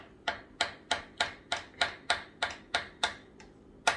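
A spoon clinking against the side of a glass Pyrex measuring cup while stirring thick melted chocolate chips and sweetened condensed milk. About a dozen sharp clicks come in a steady rhythm of roughly three a second and stop shortly before the end.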